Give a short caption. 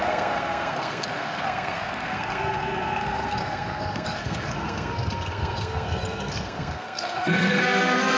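Basketball dribbled on a hardwood court during live play, repeated ball bounces amid arena voices.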